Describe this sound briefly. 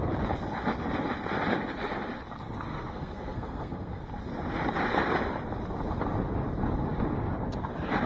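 Wind rushing over the microphone with the hiss and scrape of a snowboard sliding over snow, swelling and easing as the rider turns.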